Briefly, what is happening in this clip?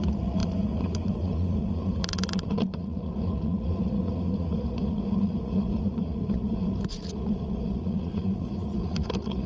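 Steady rumble of wind and tyre noise picked up by a GoPro riding on a moving road bike.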